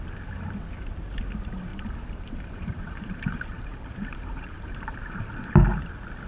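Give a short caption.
Muffled underwater sound of snorkeling, picked up by a submerged camera.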